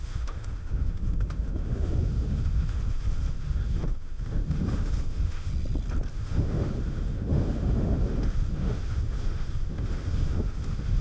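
Enduro mountain bike riding down a rough, rocky trail: wind buffets the helmet-mounted camera's microphone over a steady rumble of tyres on the ground, with frequent knocks and rattles from the bike.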